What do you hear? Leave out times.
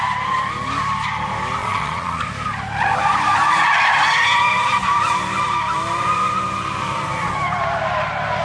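A car doing donuts: a continuous tyre squeal that wavers in pitch, with the engine revving up and down underneath it over and over.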